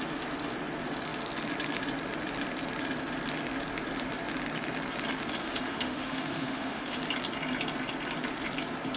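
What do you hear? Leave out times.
A thin stream of hot water from a drip kettle trickling steadily onto ground coffee in a paper filter, wetting the grounds for the bloom.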